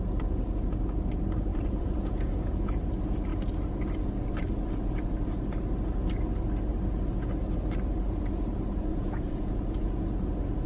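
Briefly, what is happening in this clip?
Steady low hum inside a car cabin, with faint clicks of chewing and of a plastic fork against a plastic food tub.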